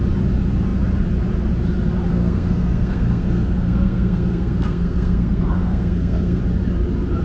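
Steady low rumble of road traffic on a city street, with a faint steady hum and a few light clicks.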